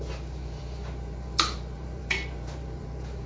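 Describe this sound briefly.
Heavy metal engine parts clunking and clinking as the main bearing girdle is lifted off the block and the crankshaft taken out.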